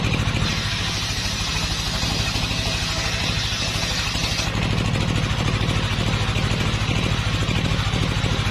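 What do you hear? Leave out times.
Large table-mounted circular saw blade ripping wood, belt-driven by a stationary engine that runs steadily underneath with a fast, even chug. The blade's cutting hiss comes and goes as boards are fed through.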